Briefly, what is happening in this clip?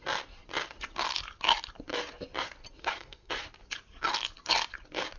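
Close-miked chewing of a mouthful of flying fish roe, the small eggs crunching between the teeth in a quick, even rhythm of bites.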